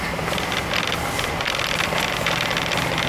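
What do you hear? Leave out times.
Electric wheelchair driving along a hard corridor floor.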